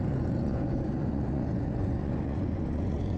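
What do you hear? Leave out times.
A steady, loud low rumble without a break, the noise of vehicles on the move.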